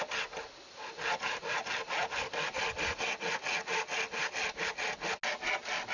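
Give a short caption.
Hand saw cutting through wood in fast, even back-and-forth strokes.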